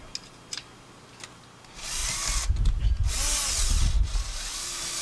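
Cordless drill running with its bit in a kayak's rudder blade, in two runs after a few faint clicks: a short one about one and a half seconds in, then a longer one of about two seconds, its motor pitch rising and falling.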